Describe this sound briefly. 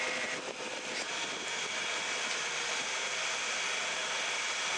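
Hydraulic paving-block press running, its power pack giving a steady mechanical noise with a whining tone as the control-valve levers are worked.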